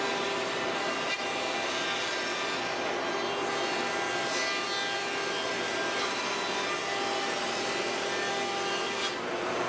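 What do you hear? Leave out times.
CNC router spindle planing flat wooden boards with a surfacing bit under a dust shoe: a steady cutting hiss mixed with the whine of the spindle and the suction of the dust collection.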